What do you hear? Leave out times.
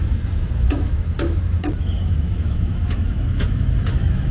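Roadside street ambience.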